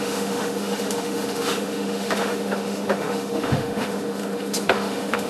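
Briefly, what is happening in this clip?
Grated boiled bottle gourd sizzling in hot spiced masala in a frying pan, stirred with a spatula that clicks and scrapes against the pan; the sizzle eases off gradually. A steady low hum runs underneath.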